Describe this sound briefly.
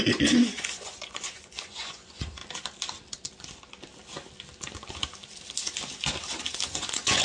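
Plastic bag of shredded cheese crinkling as it is handled.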